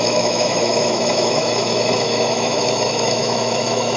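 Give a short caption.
Boat engine and propeller heard underwater: a steady hum of many tones that slowly drop in pitch and fade, as from a boat moving away.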